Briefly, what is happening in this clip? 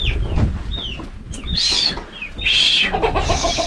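Chickens calling.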